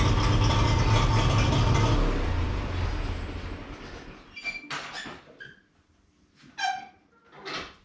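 Massey Ferguson 35 tractor engine running at idle, then switched off and dying away about two and a half to four and a half seconds in. A few sharp knocks follow as the driver climbs down.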